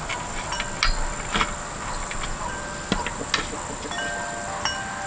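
Small clicks and taps of cable connectors and plastic being handled as SATA power and data cables are plugged into a network video recorder's circuit board and hard drive. The clicks are scattered and irregular, the loudest about half a second in. Faint ringing tones sound in the background.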